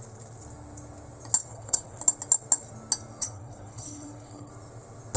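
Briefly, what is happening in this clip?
Metal ladle clicking and tapping against a plastic container as palabok mix is scraped out into a pan of simmering sauce, a quick run of about ten clicks.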